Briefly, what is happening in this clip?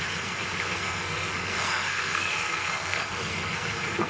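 Wood band saw running steadily.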